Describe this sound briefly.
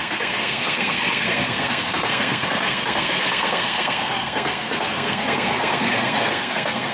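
An express train hauled by twin WDM-3D diesel locomotives passes close at speed.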